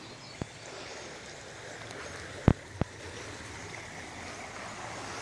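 Spring water running over stones in a shallow brook, a steady gentle rushing. Three sharp clicks cut through it, the two loudest about a third of a second apart near the middle.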